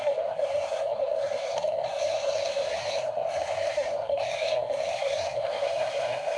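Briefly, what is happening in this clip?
Radio-controlled toy dump truck's small electric motor and plastic gearbox whining steadily as it drives, with a higher gear whine that wavers as it moves and turns.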